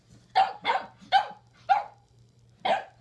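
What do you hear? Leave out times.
French bulldog play barks, short and loud. There is a run of four, a brief pause.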